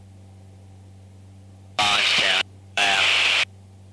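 Steady low drone of a Jabiru light aircraft's engine, heard faintly through the cockpit intercom. Two short loud bursts of voice and hiss break in over the intercom about two and three seconds in.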